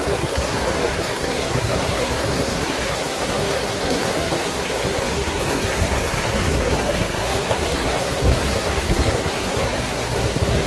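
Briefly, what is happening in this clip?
Steady rush of a small Himalayan river's flowing water, with wind noise on the microphone.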